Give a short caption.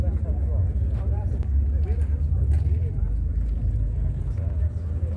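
People talking in the background, several voices in conversation, over a steady low rumble.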